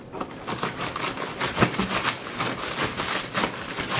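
Scissors cutting open a plastic mailing bag: irregular crinkling of the plastic with small snips and clicks.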